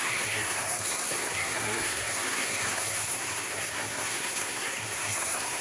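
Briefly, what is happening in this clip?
A cement mixer converted into a gold trommel running: water from a hose gushing and splashing into the turning perforated barrel as dirt is washed through it, over the steady hum of the mixer.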